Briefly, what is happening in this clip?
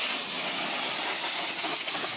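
High-pressure washer jet hissing steadily as it sprays water over a car's door sill, bonnet and wheel. The tone of the spray shifts a little as the jet moves across different surfaces.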